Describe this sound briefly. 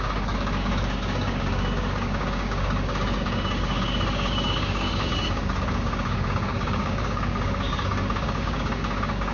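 Diesel engines running steadily with a knocking clatter: a JCB 3DX backhoe loader working its arm and bucket as it loads mud into a tractor trolley, with the tractor's engine idling alongside.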